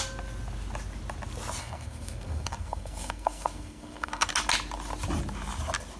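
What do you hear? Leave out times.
Polaroid 2000FF 35mm camera's built-in film motor.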